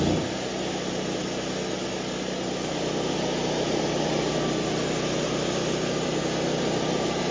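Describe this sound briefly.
Wood-Mizer LT40 bandsaw sawmill ripping along the edge of a pine slab stood on end.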